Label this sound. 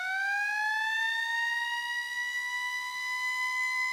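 siren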